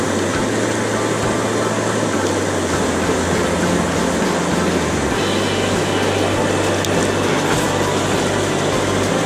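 A motor running steadily, with a low hum that changes pitch about five seconds in, over a constant rushing noise. Two faint ticks come in the second half.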